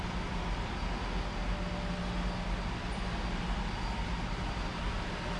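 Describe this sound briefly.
Steady drone of a ship's engine-room machinery heard inside the engine control room, a low hum with a few steady tones, muffled by the control room walls.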